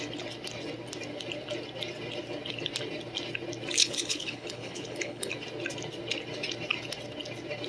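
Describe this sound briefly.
A cat licking paste treat from a squeeze tube: a long run of small, irregular wet lapping and smacking clicks, with a few sharper clicks, over a steady low hum.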